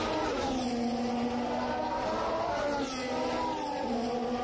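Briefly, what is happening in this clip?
Formula One cars' turbocharged V6 hybrid engines running through a corner at speed.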